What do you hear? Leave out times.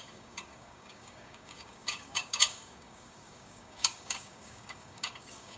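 Hex nuts being run by hand onto the steel stay bolts of a Grundfos CR10 vertical multistage pump head: scattered light metal clicks and ticks of nut on thread and washer, coming in quick runs.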